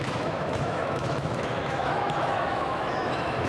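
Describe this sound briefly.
Indistinct voices of volleyball players calling and talking in a large gym, with repeated sharp smacks of the volleyball being hit and bouncing on the hardwood floor.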